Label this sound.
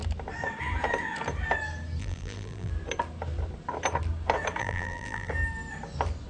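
rooster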